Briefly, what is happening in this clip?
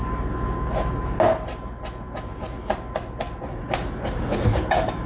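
Chef's knife mincing garlic on a plastic cutting board: irregular knocks of the blade against the board, with a few much louder chops.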